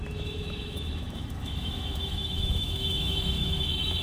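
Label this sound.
background rumble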